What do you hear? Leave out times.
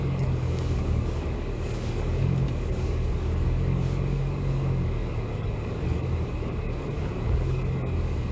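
Dacia Duster driving over a rough sand trail, heard from a bonnet-mounted camera: a loud engine and rumble with frequent knocks from the bumps.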